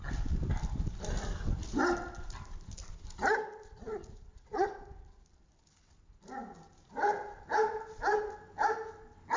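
Dogs at rough play: about ten short barks, several falling in pitch, in two runs with a brief lull about five and a half seconds in, after a low rumbling scuffle at the start.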